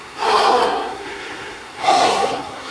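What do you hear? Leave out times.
A man breathing heavily, winded from hard back training.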